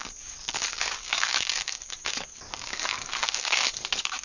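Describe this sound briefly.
Young thorny bamboo shoots being snapped and peeled by hand and knife: dense, crisp cracking, crunching and tearing as the tough sheaths are split and stripped away, in quick irregular runs.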